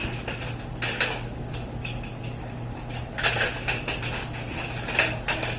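Hand pepper mill grinding peppercorns: crunchy scraping in a few short bursts as the mill is twisted.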